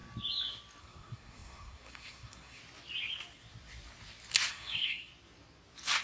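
A few short, faint bird chirps, spaced a second or two apart. A little past the middle come two brief rustles of soil and leaves as a potato plant is pulled up by hand.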